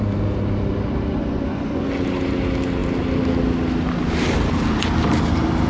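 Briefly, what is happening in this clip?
An engine runs steadily.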